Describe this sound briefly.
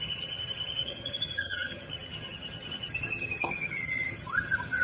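Rainforest birds calling.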